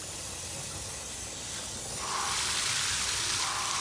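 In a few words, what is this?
water spray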